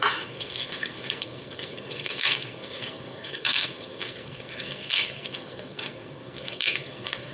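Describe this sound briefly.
Crisp iceberg lettuce leaves torn and crinkled by hand.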